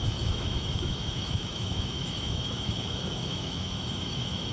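Crickets chirping in a steady, high-pitched night chorus, over a low rumbling background noise.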